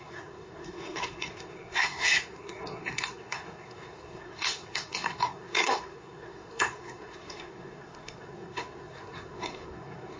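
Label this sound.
foam and plastic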